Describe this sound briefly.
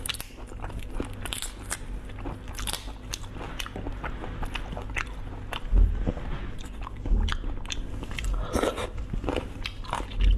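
Close-up eating sounds of spicy marinated raw shrimp: repeated biting and crunching through the shells, with chewing in between.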